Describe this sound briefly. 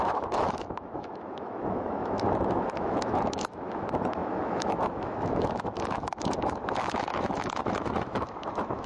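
Tropical cyclone wind roaring over the boat and buffeting the microphone, with rain.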